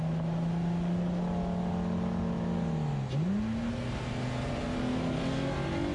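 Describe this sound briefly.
Nissan VQ35DE V6, swapped into a Datsun S30 Z, running on a track lap.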